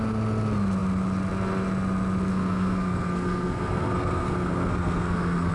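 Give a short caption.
Electric motor and propeller of a Crash 3D indoor model plane, heard from a camera on board.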